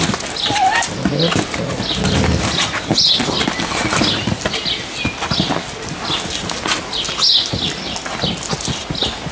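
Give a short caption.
A litter of puppies play-fighting: scuffling and scrabbling paws with many small taps and knocks, and short high squeaks now and then.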